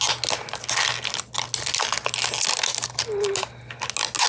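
Thin plastic wrapping crinkling and crackling in quick, irregular bursts as it is peeled off a plastic capsule ball by hand.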